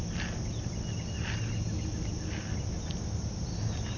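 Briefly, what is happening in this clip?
Lakeside outdoor ambience.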